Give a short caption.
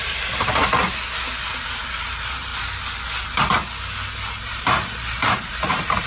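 Broccoli florets sizzling and steaming in a stovetop pan of melted butter, a steady hiss broken by occasional sharp knocks against the pan.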